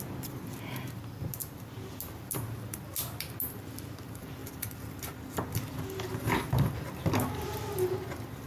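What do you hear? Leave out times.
Enamelled copper magnet-wire coils being pushed and arranged into the slots of an electric motor's steel stator by hand: scattered light clicks and ticks of wire against the core and slot insulation.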